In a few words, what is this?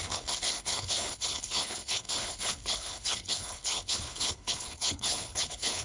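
sandpaper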